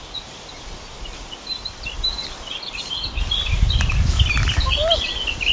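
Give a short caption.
Small birds chirping and singing on and off, with two stretches of low wind rumble on the microphone.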